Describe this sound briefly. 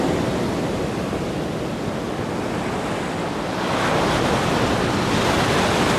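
Sea surf breaking and washing up a beach.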